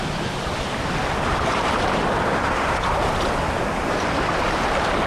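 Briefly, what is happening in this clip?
Small ocean waves breaking and washing in shallow surf right around the microphone, rising and falling as each wave passes, with wind rumbling on the microphone.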